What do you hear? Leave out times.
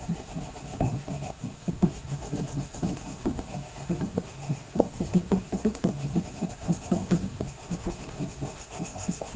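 Pencil scratching on paper in quick, continuous back-and-forth shading strokes.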